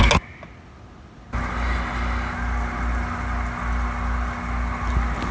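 A few sharp handling knocks, then a sudden second-long drop-out to silence, then a steady low background hum of room noise with no distinct events.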